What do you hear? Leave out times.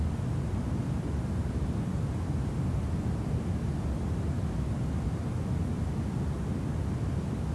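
Steady soft radio-static noise: an even, low rush with little high hiss, unchanging throughout.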